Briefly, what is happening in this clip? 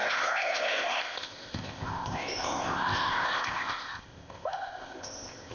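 Live basketball game sound in a gymnasium: a ball dribbling on the hardwood floor amid indistinct spectator and player voices.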